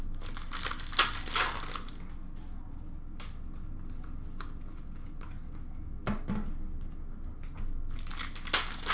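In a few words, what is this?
card pack wrapper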